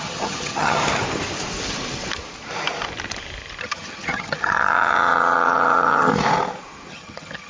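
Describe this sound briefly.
Cape buffalo bellowing in distress while lions attack it.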